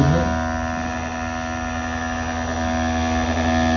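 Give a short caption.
Small DC motor spinning a hand-cut plastic fan blade in a homemade bottle air cooler, running with a steady electric hum and whine.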